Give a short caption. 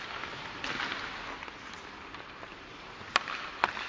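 Ice hockey practice on an indoor rink: skate blades scraping and carving the ice, with several sharp cracks of sticks striking the puck.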